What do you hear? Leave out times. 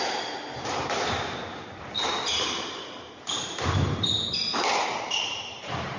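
Squash rally.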